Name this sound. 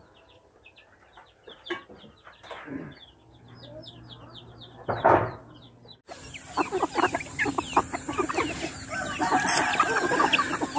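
chickens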